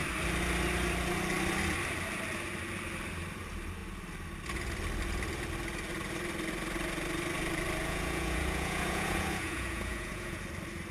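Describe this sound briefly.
Kart engine heard from onboard, its pitch climbing steadily along the straights and dropping off as the throttle lifts for corners.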